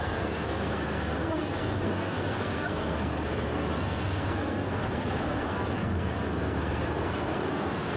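Steady rush of wind and choppy water on the open deck of a tour boat, with wind buffeting the microphone and a low steady hum underneath.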